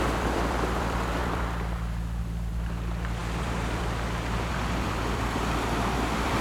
Su'ao Township, Yilan County - Sound of the waves
Sound of the waves, In the coastal
Zoom H6 MS+ Rode NT4